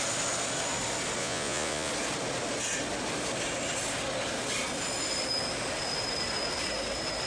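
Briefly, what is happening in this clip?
Empty covered hopper cars of a freight train rolling past, steel wheels squealing against the rails over a steady rumble and clatter. The squeal comes in several high, steady tones.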